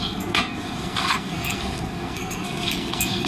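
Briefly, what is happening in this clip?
Sharp knocks as a jowar roti is pressed down with a folded cloth on a tawa over a gas stove.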